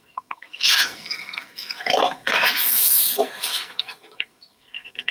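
A page of a hardcover picture book being turned by hand: soft paper rustles and handling noises, with a longer swish about two and a half seconds in as the page sweeps over, then a few light ticks near the end.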